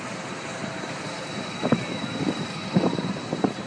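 Giant pendulum amusement ride running: a steady rushing mechanical noise, with a few short thumps from about two seconds in as the gondola swings up.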